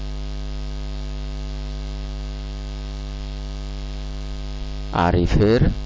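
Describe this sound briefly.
Steady electrical mains hum throughout.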